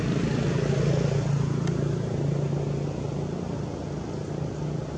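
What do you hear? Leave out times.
Steady engine noise of motor vehicles.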